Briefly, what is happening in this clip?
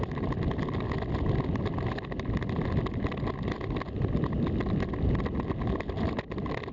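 An iceboat's steel runners sliding over smooth black ice at speed: a loud, continuous rumble that carries up through the hull.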